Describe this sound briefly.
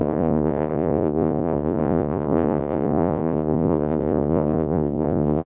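Steady, even rushing of wind noise with no distinct events.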